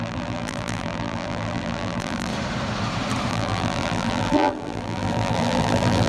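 NSW 42 class diesel-electric locomotive 4201 approaching at the head of a passenger train, its engine and wheels growing steadily louder. A single short horn toot sounds a little under four and a half seconds in.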